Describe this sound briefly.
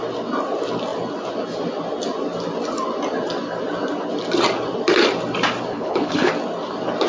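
Close-up eating sounds of spaghetti being chewed, with the fork clicking in a plastic plate.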